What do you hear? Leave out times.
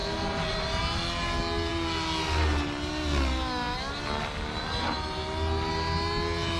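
OS 55 AG nitro glow engine with a tuned pipe, and the rotor of an RC helicopter, running in flight. The pitch rises and dips as the collective goes between full positive and mid stick.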